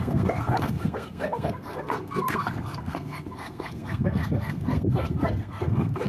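A mixed flock of chickens, turkeys and Muscovy ducks feeding from a plastic tub: many quick pecking clicks with short, scattered bird calls.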